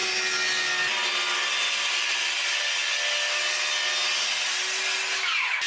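Circular saw plunge-cutting through half-inch plywood: a steady loud motor whine with the rasp of the blade in the wood, the pitch falling as the saw winds down near the end.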